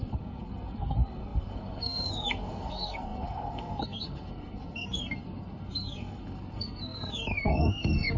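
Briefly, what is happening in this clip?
Otter giving a series of high, squeaky chirps, each sliding downward in pitch, about six calls with the last one longer and wavering.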